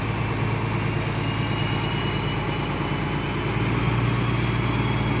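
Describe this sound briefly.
DB class 218 diesel-hydraulic locomotive's MTU TB 11 V12 diesel engine working under load as the train pulls away, a deep steady engine note with a turbocharger whine rising slowly in pitch.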